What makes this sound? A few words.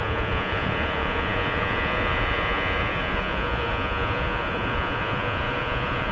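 motorcycle engine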